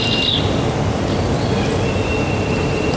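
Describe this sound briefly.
Wild birds chirping and calling on and off over a steady hiss of outdoor background, with a few sharp clicks or pops scattered through.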